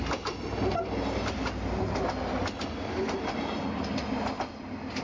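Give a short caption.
Siemens Desiro VT642 diesel multiple unit sounding its horn.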